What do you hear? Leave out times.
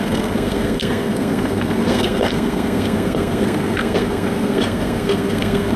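Close-up eating sounds: chewing with wet mouth clicks and occasional crunchy bites of prawn, rice and vegetables, over a steady low hum.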